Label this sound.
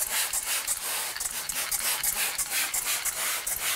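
window scrubbing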